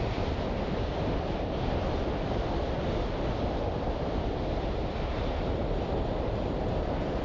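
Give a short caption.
Wind buffeting a moving action camera's microphone, mixed with the steady scrape of edges sliding over packed snow during a run down the slope.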